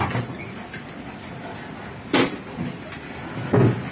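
Two short sharp knocks about a second and a half apart, over faint room tone.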